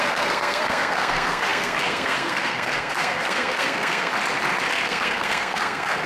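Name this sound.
applause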